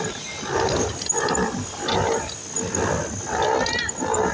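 Pedal boat being pedalled: its pedal drive gives a rhythmic groaning churn, about three strokes every two seconds, with a sharp click a little after a second in and a short rising chirp near the end.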